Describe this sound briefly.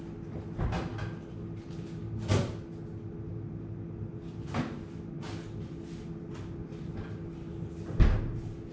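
Kitchen handling sounds.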